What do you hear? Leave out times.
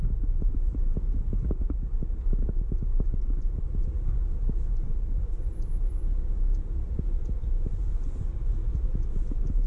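Wind buffeting the microphone: a steady, loud low rumble broken by gusty thumps.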